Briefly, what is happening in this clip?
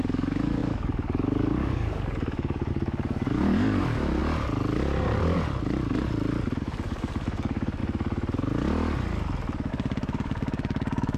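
Dirt bike engine being ridden on a trail, the throttle opening and closing so the engine note rises and falls again and again.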